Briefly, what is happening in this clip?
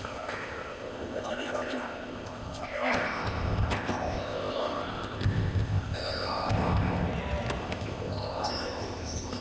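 Indistinct voices echoing around a large sports hall during a basketball game, with a basketball bouncing on the wooden court.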